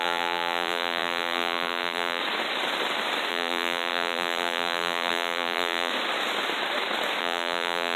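Heavy rain pouring down, a steady dense hiss with the crackle of drops pelting the tarp overhead.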